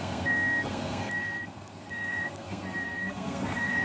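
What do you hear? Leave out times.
Heavy diesel machinery running: a Komatsu crawler excavator and bulldozer, with a backup alarm beeping at an even, steady pace over the engine drone.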